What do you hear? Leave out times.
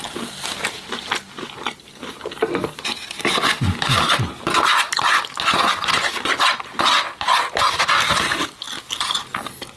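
Eating sounds: crunchy chewing of taco-bowl food.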